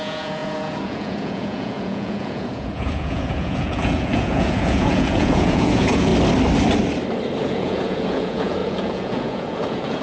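Air horn of an EMD FP7 diesel locomotive sounding a held chord that cuts off about half a second in, then the locomotive and its passenger train passing close, loudest in the middle, with wheels clacking over rail joints, settling to a steady rumble of the train going by.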